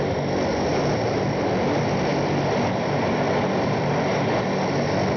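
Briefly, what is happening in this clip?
Four Allison T56 turboprop engines of a C-130 Hercules running as it taxis.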